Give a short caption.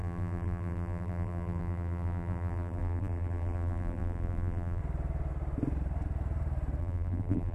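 Customised Honda Cross Cub 110 (JA45) with its small single-cylinder four-stroke engine running under way, heard close from the handlebars.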